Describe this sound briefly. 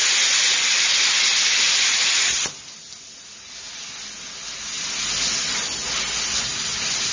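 PrimeWeld Cut60 plasma cutter at 60 amps cutting rusty steel plate: a loud, steady hiss of the arc and air jet.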